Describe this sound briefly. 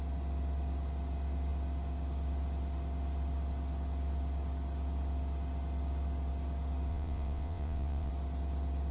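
Gorenje WNEI front-loading washing machine spinning steadily and smoothly at 1400 rpm: a loud, even deep hum with a fainter steady whine above it.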